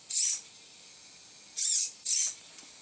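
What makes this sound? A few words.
servo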